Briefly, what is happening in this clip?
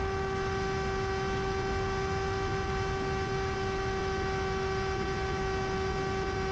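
Steady whine of the Mini Drak flying wing's electric motor and pusher propeller at a constant cruise throttle, heard from the onboard camera. The whine holds one unchanging pitch with a stack of overtones, over a low rush of air.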